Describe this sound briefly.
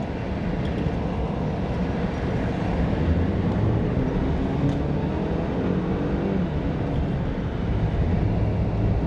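Steady road and engine noise heard from inside a moving car's cabin.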